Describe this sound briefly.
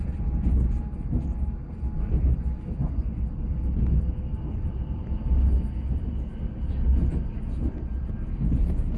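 WKD electric commuter train heard from inside the carriage while running: a steady low rumble of wheels on rail with scattered clicks, and a faint motor whine that slowly rises in pitch.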